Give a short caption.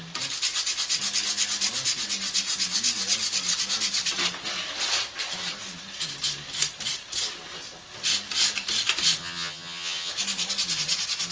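Sandpaper rubbed by hand over a small piece of 2 mm brass sheet in quick back-and-forth strokes, smoothing and polishing the cut brass motif, with a few brief pauses.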